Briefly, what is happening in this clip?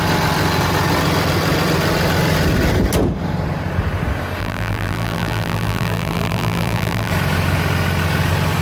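A Ram 5500's 6.7-litre Cummins turbo-diesel idling steadily, heard close with the hood open.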